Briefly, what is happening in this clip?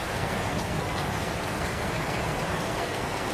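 Heavy rain falling steadily on the wet leaves and blossoms of a pomegranate tree, an even wash of drops on foliage with no break in strength.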